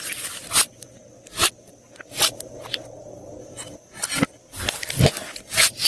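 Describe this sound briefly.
Hands squeezing, stretching and kneading glossy slime.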